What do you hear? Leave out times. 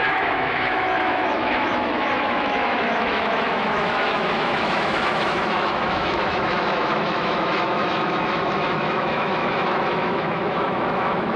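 Airbus A330-300's Rolls-Royce Trent 700 turbofans at climb power just after takeoff, passing overhead.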